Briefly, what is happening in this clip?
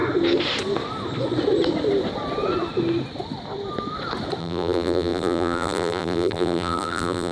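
A flock of domestic pigeons cooing continuously.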